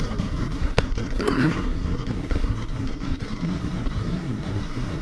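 Motorcycle engine running at road speed with wind rushing over a helmet-mounted camera, a steady noise throughout, with one sharp click a little over half a second in.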